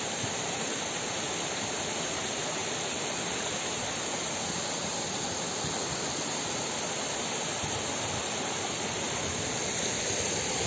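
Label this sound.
stream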